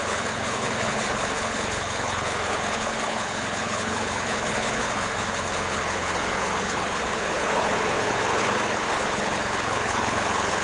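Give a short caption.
Engine-driven portable bandsaw mill running steadily while its head is pushed along a log, the blade sawing through the timber.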